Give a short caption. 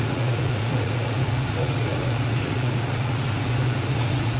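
Steady low hum and hiss of a gym's air conditioning.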